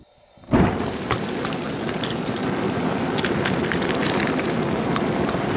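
A seed burning: a steady crackling hiss that starts suddenly about a second in, with sharp pops scattered through it, the loudest near the start and about four seconds in.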